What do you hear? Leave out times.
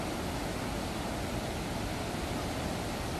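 Floodwater pouring through a dam's open spillway gates, a steady, deep roar of churning whitewater. The gates are open to lower the reservoir after heavy rain.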